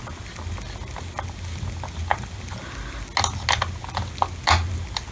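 Quarter-inch-drive ratchet clicking as an 8 mm coil hold-down bolt is run down: faint, irregular ticks at first, then louder, quicker clicks from about three and a half seconds in, with one sharp click near the end.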